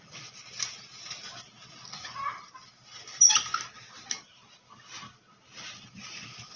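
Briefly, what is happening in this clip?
Metal hand-held citrus squeezer clicking and a plastic food-prep glove crinkling as small citrus halves are pressed; faint, irregular rustles and clicks.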